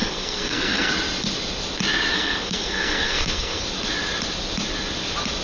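A finger tapping a glass paprika jar to shake the spice out a little at a time: faint, irregular clicks, about one every half second to a second.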